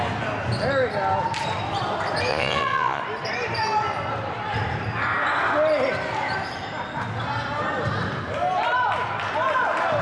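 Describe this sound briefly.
Basketball bouncing on a hardwood gym floor during play, with indistinct shouts from players and onlookers, echoing in a large gymnasium.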